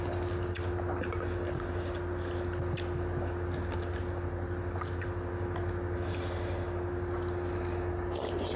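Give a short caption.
Close-up eating sounds of a person eating bakso: slurping thin noodles and chewing meatballs, with wet mouth clicks and a few longer slurps. A steady low hum runs underneath.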